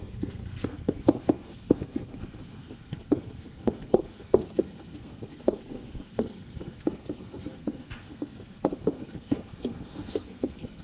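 Pen tapping and knocking on an interactive whiteboard as a line of text is handwritten: short, irregular knocks, several a second.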